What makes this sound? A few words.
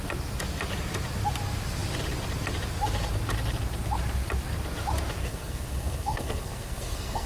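monkey foraging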